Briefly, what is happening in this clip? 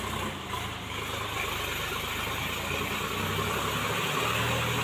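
Sonalika tractor's diesel engine running steadily under load while pulling a rotary tiller through loose soil.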